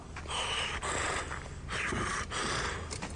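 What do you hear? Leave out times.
Handling and rustling noise as a person climbs into the rear seat of an SUV.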